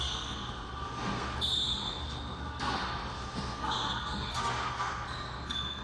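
Basketball sneakers squeaking on a hardwood court as the players cut and drive, a string of short high squeaks, over a basketball being dribbled.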